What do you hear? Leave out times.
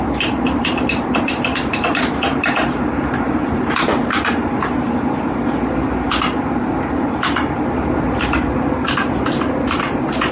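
RK61 60% mechanical keyboard being typed on.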